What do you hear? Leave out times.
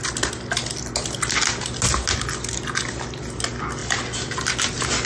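German shorthaired pointer chewing and crunching a hard treat.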